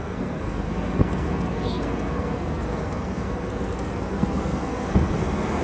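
Steady outdoor background noise, a low rumble and hiss with a few faint clicks, dropping out briefly near the end.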